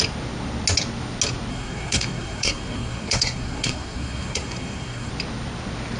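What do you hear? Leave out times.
Lego anchor escapement ticking: the plastic entry and exit pallets on the swinging balance-arm pendulum catch and release the teeth of the escape wheel.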